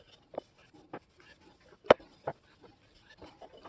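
Cloth rubbing oil onto the jack's operating handle, with scattered light knocks and clicks as the handle shifts on the bench. The loudest knock comes about two seconds in, with another just after.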